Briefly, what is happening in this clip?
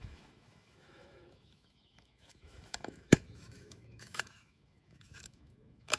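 A string of sharp plastic clicks from an outdoor weatherproof electrical enclosure being handled: its catches are unclipped and the hinged lid is swung open, with more clicks as the switch inside is fingered.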